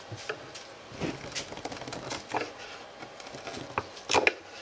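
Dull chisel scraping dried glue squeeze-out from the inside corner of a wooden drawer: a run of short, irregular scrapes and clicks, loudest near the end.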